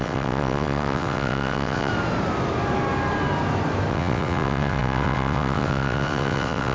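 Emergency vehicle siren wailing, two slow rising-and-falling sweeps of about three seconds each, over a steady low rumble.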